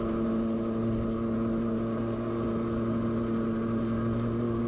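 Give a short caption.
Tuned Aprilia two-stroke moped engine with an aftermarket exhaust under way.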